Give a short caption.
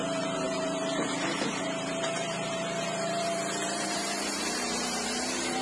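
Hydraulic drive head turning a helical pile lead section down into the ground, powered by a hydraulic power unit.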